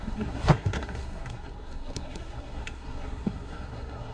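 Steady wind and water noise on an open fiberglass boat at sea, with one sharp knock just under a second in and a few lighter taps.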